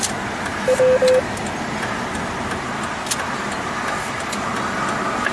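Two-way amateur radio: a voice transmission ends, and about half a second in three short beeps at one pitch follow, like a courtesy tone signalling the end of a transmission. After that only a steady background noise with a few faint clicks.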